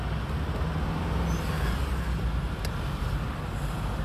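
Car driving through city traffic, heard from inside the cabin: a steady low engine and road rumble. There is one brief click a little over halfway through.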